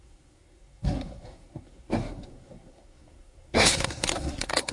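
Car crash heard through a dashcam: two heavy thumps about a second apart, then a loud burst of crashing and cracking about three and a half seconds in as the car is hit.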